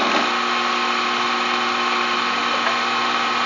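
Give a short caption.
Milling machine spindle running with an end mill taking a very light finishing pass, about half a thou, along a slot in a small metal part, the cutter only just touching the work.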